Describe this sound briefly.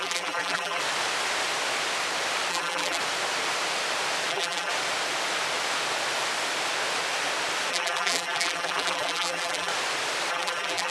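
Waterfall swollen with recent rain, a steady, dense rush of falling water.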